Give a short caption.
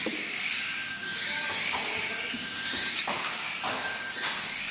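A pack of 1/12th-scale electric radio-controlled stock cars racing on a carpet oval. The high whine of their motors rises and falls over and over as the cars pass. Scattered sharp knocks come as the cars hit one another and the track boards.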